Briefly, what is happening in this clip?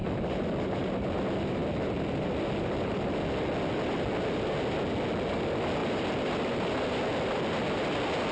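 Loud, steady wind rush over a camera mounted on a Kawasaki ZX-10R sportbike at high speed. The bike's inline-four engine runs underneath the wind.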